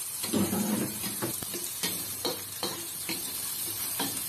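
Chopped shallots, garlic and chilies sizzling in oil in a wok while being stir-fried, with a spatula scraping and knocking against the pan several times at irregular intervals.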